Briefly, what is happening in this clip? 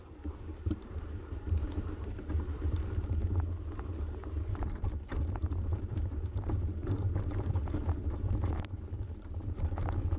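Mountain bike descending a steep dirt single track, heard from a bike- or rider-mounted camera: steady low rumble of wind and trail on the microphone, with frequent knocks and rattles as the bike goes over roots and rocks.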